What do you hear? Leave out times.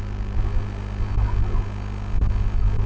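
Low electrical mains hum with an uneven, fluctuating low rumble beneath it.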